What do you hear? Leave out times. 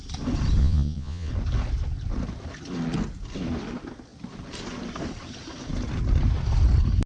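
Wind buffeting a GoPro action camera's microphone in uneven gusts, a low rumble that surges several times, over a steady wash of noise typical of being out on a boat.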